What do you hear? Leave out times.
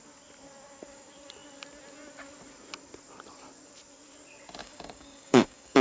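Insects drone steadily at a high pitch.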